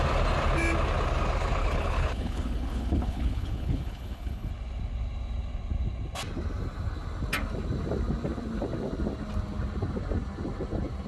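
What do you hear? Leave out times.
Heavy diesel earthmoving machinery running under load.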